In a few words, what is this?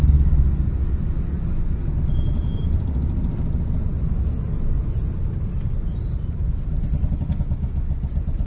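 traffic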